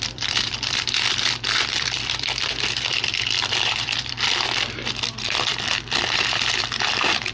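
Thin clear plastic wrapper on a trading-card hanger pack being torn open and peeled off the stack of cards, crinkling and crackling irregularly throughout.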